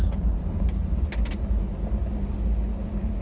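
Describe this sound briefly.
A vehicle driving on a gravel road, heard from inside the cab: a steady low rumble of tyres and engine with a few sharp clicks of loose gravel.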